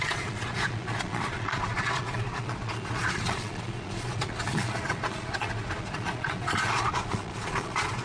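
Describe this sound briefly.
Hands handling a cardboard box and plastic packaging: a run of small irregular clicks, taps and rustles, over a steady low hum.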